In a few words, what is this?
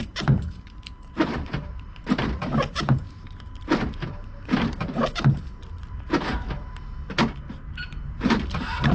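car door lock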